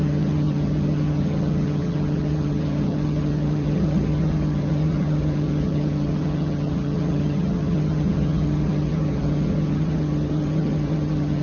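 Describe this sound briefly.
Steady electrical mains hum with a faint hiss underneath, unchanging throughout.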